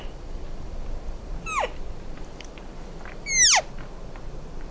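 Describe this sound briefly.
Three elk cow-call mews, each a nasal, meow-like note sliding downward in pitch.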